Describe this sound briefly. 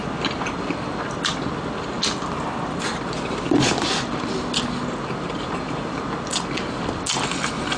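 Close-up eating sounds: chewing a mouthful of rice, with scattered sharp clicks of chopsticks against a plastic bowl.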